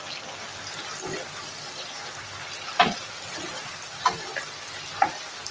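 Stir-fried spaghetti sizzling in a frying pan as it is tossed with a wooden spatula and metal tongs, a steady soft hiss with a few sharp clicks of the utensils against the pan.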